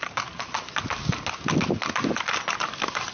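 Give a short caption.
Hooves of a Missouri Fox Trotter gelding clip-clopping on a hard road as it is ridden at a quick, even gait.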